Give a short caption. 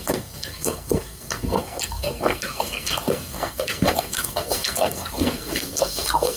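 Close-miked chewing and biting of crunchy food, with many irregular sharp crackles and crunches throughout.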